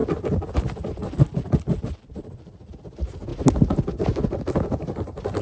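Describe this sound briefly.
Fingertips rubbing, scratching and tapping right at a phone's microphone as a mimed head massage.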